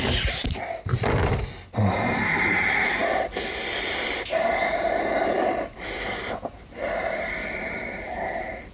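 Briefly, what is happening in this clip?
A man's breathy straining: several long, noisy exhales and gasps one after another.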